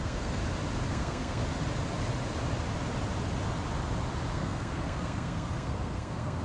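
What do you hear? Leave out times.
Heavy ocean surf breaking on a sandy beach: a steady, unbroken rush of wave noise, strongest in the low end.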